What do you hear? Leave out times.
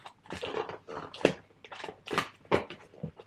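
Packaging being handled and unwrapped, with irregular crinkling and crackling rustles.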